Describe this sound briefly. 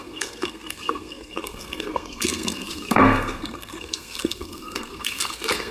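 Close-up eating sounds: crunching of fried batter on squid and chicken, wet chewing and lip smacking, with occasional clinks of dishes.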